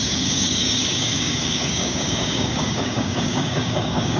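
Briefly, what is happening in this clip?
Double-stack intermodal well cars rolling past: a steady loud rumble of steel wheels on rail, with high-pitched wheel squeal that comes and goes.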